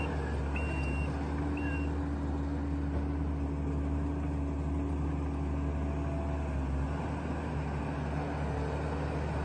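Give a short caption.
Kubota SVL90-2 compact track loader's 92 hp Kubota V3800 diesel running at working revs, its note sagging briefly under load a couple of times as it digs and pushes dirt.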